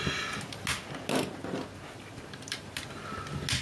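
A screwdriver turning a self-tapping screw out of a plastic camera housing: a short squeak as the screw turns at the start, then several sharp clicks and taps of tool and plastic, the loudest near the end. The screws are stiff to pull from their holes.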